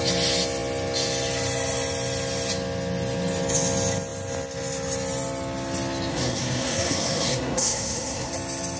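Compressed-air blow gun hissing in several long blasts as it blows out a hydraulic jack's base and pump bore, stopping near the end. A steady machine hum runs underneath.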